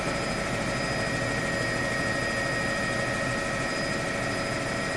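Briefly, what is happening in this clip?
Helicopter running steadily: a constant rumble of rotor and engine noise with a high, steady turbine whine over it.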